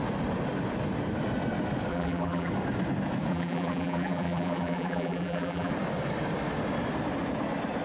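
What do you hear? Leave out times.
Freight train cars (boxcars and flatcars) rolling past at close range, their steel wheels clattering steadily on the rails in a loud, even noise.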